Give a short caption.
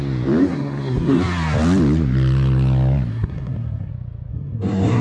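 Motocross dirt bike engine revving hard and falling back again and again as it is ridden round a dirt track, loud and close for most of the time.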